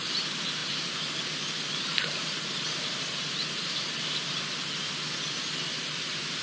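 Steady outdoor hiss of bush ambience with faint, short, high bird chirps scattered through it and one sharper, brief high call about two seconds in.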